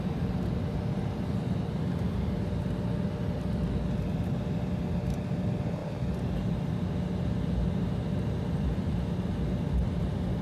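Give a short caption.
Cabin noise of an Embraer E175LR taxiing, its twin GE CF34-8E turbofans at idle: a steady low rumble with a faint steady hum, heard from a seat over the wing.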